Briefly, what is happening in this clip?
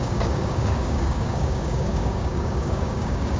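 Sockeye salmon fillet searing in a little oil in a hot copper pan: a steady sizzle over a low, even rumble.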